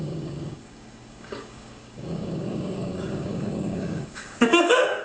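A pet dog growling low and long, twice, guarding her Christmas gift as a warning to the man reaching for it. Near the end comes a short, louder burst of a man's laughter.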